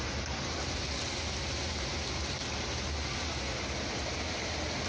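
Broth pouring in a steady stream from a metal bowl into a large aluminium cooking pot, a continuous splashing rush over a steady low rumble.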